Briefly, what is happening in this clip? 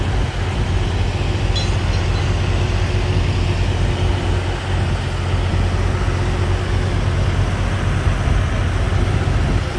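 Mobile crane's diesel engine running steadily, a low, even drone.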